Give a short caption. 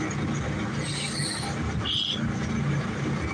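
Engine on a bowfishing boat running steadily: a continuous low hum with a slight throb.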